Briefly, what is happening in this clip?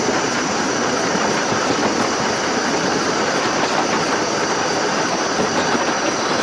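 Steam locomotive running along the line, heard right beside its driving wheels and rods: steady rail noise and the clatter of the running gear.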